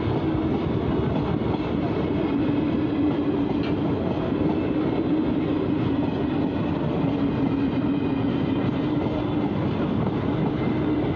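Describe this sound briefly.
Indian Railways passenger coaches running past at close range, a steady noise of wheels on rails that neither rises nor falls.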